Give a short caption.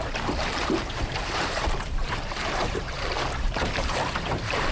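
Water splashing and rushing against the hull of a small Melonseed sailing skiff moving through choppy water, in irregular splashes, with wind buffeting the microphone.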